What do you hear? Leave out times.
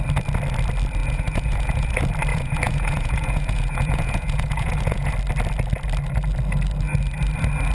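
Wind buffeting the microphone of a camera on a mountain bike descending a rough dirt trail, with the bike's steady rattle and clatter over the ground. A thin high whir comes and goes several times.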